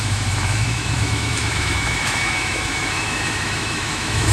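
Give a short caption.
Off-road 4x4 trucks crawling over rocks: an engine running low and steady.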